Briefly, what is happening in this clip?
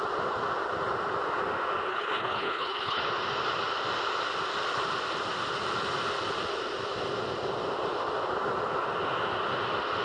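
Rough sea surf breaking on a sandy shore.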